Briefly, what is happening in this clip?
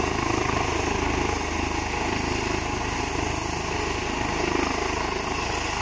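Airbus H135 trauma helicopter running on the ground with its rotor turning, a steady turbine whine over the rotor noise, as it readies for lift-off.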